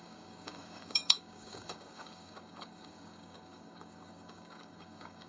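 Wooden chopsticks clinking twice against a ceramic plate in quick succession, about a second in, with a short high ring.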